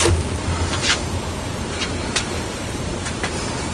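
A spinner turning a freshly poured acrylic painting in its tray: a sharp tap about a quarter second in, then a faint low hum of the spinning with a few faint ticks roughly a second apart.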